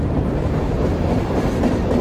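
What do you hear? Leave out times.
Train running past, a steady low rumble with the wheels clacking over the rail joints.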